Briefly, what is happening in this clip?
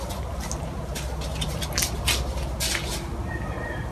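Footsteps in dry fallen leaves.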